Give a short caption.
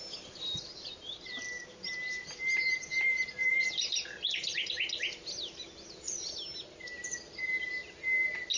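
Several songbirds singing at once: fast rattling trills and quick chirps, with runs of short, evenly spaced whistles on one pitch.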